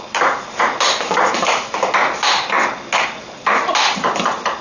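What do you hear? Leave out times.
Table tennis rallies.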